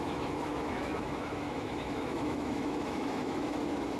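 JR 205 series electric commuter train running at speed, heard from inside the carriage. Steady rolling noise of wheels on rail with a steady traction-motor hum.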